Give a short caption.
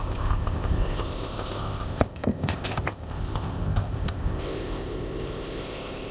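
Canister gas camp stove burning with a steady roar, and crumbed fish fillets frying in butter in a small metal mess tin.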